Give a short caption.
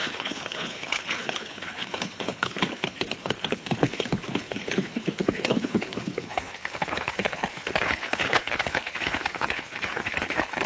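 A horse galloping on a dirt trail: a rapid, continuous clatter of hoofbeats.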